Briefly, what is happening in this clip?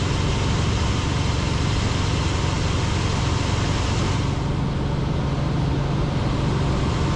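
Helicopter in flight: the steady, loud drone of its engine and rotor, with strong low hum bands under a constant hiss.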